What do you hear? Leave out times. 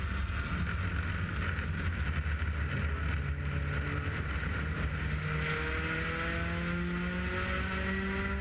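Onboard sound of a U-Car class race car at racing speed on a short oval.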